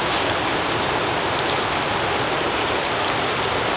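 Mushrooms sizzling in hot bacon fat in a frying pan, a steady hiss with a few faint pops.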